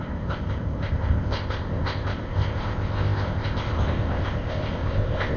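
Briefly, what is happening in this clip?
Kawasaki R142A subway train approaching the station, its rumble growing steadily louder with wheels clicking over rail joints.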